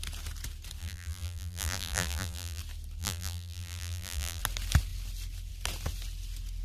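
Hand snapping young fern fiddleheads off the crown and pushing through the dry, papery dead fronds around it: irregular crackling and rustling with a few sharp snaps.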